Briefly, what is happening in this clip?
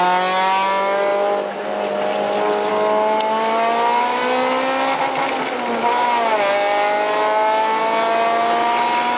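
Honda CR-X's four-cylinder engine heard from inside the car at full throttle.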